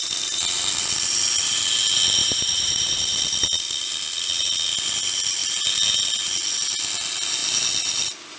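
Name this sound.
belt grinder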